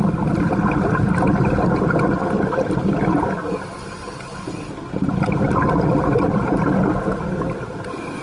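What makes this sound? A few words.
scuba regulator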